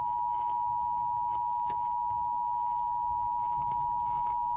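Emergency Alert System attention signal on a car radio: a steady, loud two-tone beep (853 and 960 Hz sounded together) held without a break, announcing an emergency broadcast.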